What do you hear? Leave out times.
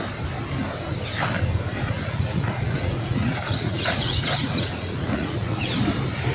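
Pasture ambience: a steady high-pitched insect drone.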